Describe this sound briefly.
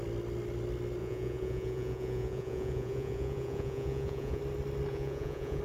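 Yamaha TT-R50E's small single-cylinder four-stroke engine running under load at riding speed, over a rushing noise of wind and road.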